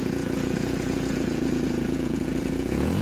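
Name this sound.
model airplane engine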